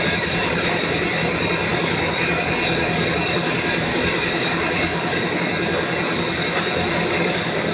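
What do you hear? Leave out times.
Sawmill band saw running and cutting lengthwise through a teak log: a loud, steady mechanical roar.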